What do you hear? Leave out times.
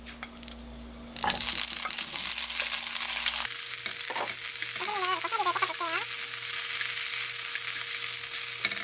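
Soaked bracken (gosari) sizzling in hot sesame and vegetable oil in a nonstick wok as it is stir-fried with chopsticks.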